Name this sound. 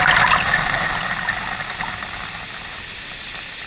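surf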